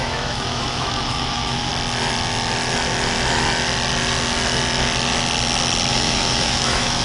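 Electric dog clipper running with a steady buzz as it is worked through a Giant Schnauzer's thick coat.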